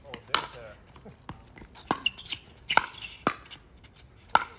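Pickleball rally: paddles hitting the plastic ball back and forth, a series of sharp pops, about seven or eight at irregular spacing of roughly half a second to a second.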